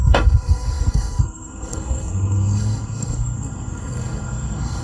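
A glass pizza-sauce jar set down on the tabletop with a single sharp knock, followed by a low, uneven rumble in the background.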